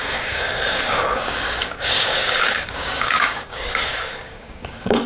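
Heavy breathing in and out through the mouth from the burn of a very hot chili sambal, with no voice. A couple of short sharp sounds come near the end.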